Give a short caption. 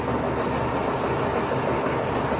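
Turret lathe running steadily under power, a continuous mechanical drone with a thin steady whine on top.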